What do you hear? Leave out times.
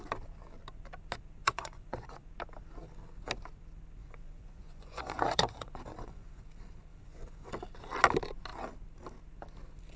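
Scattered irregular clicks and scrapes right at a trail camera's microphone, as something brushes against the camera.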